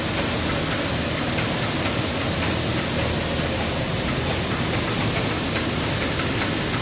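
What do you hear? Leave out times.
Steady workshop machine noise: an even hiss over a low hum, with faint scattered clicks.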